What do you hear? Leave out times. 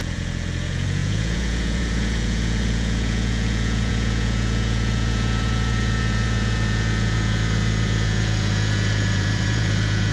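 Kubota BX compact tractor's diesel engine running steadily under heavy load while towing a larger tractor up a loose gravel slope. With suitcase weights on the front, the front end stays down and the tires pull without spinning.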